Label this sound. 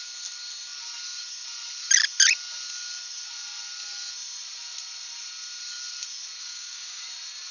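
milling machine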